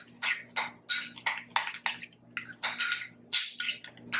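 A fork mashing ripe avocado in a bowl: a steady run of short scrapes and taps, about three a second.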